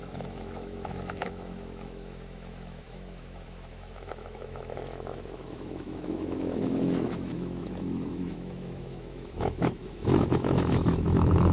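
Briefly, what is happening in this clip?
Low, steady mechanical drone with several hum tones and scattered sharp clicks, presented as a rock drill working underground in a tunnel.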